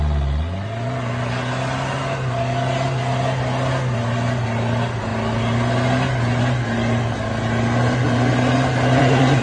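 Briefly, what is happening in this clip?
A 4x4's engine laboring up a steep muddy climb.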